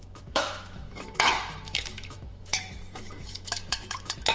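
Eggs cracked against a stainless steel bowl, two sharp knocks in the first second and a half, then a wire whisk beating the eggs, clicking rapidly against the steel from a little past halfway.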